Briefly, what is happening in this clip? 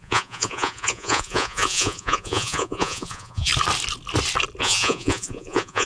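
A person chewing crunchy food close to the microphone.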